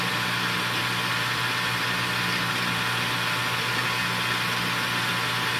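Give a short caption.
Metal lathe running with a steady hum while a parting blade feeds in and cuts off a small bushing.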